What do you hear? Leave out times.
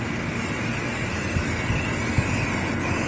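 Aerosol spray can hissing as paint is sprayed along the rim of a truck wheel, cutting out briefly a couple of times, over a steady low hum.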